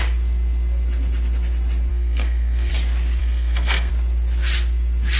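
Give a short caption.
Dry paintbrush stroking and dabbing paint over a stencil on fabric.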